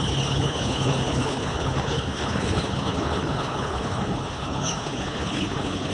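Steady noise of highway traffic going by, with a brief high chirp about four and a half seconds in.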